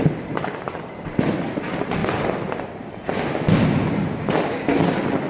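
Fireworks and firecrackers going off: a continuous crackle with a sharp bang every half second or so, and a louder burst about three and a half seconds in.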